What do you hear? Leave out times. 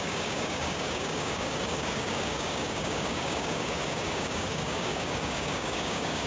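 Mountain stream cascading over rocks, a steady rush of water.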